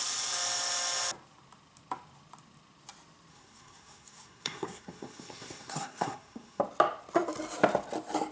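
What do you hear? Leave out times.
Woodworking on pine pallet wood: three stretches of steady scraping with sudden starts and stops, the last with a fast, even stroke rhythm, separated by scattered clicks and knocks of wooden parts and tools being handled.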